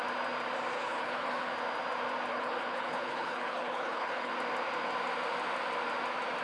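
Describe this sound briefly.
Class 91 electric locomotive running at a standstill, a loud steady hum from its fans and electrical equipment.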